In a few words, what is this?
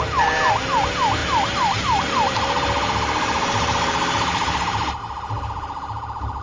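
siren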